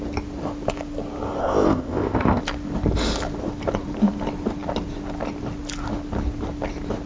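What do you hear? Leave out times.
Close-miked biting and chewing of a cream-filled choux pastry ring.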